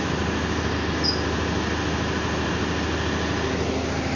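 Denyo diesel generator set of about 60 kVA running steadily inside its enclosure, a constant low engine drone.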